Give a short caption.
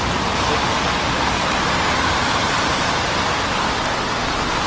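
Road traffic on rain-wet streets.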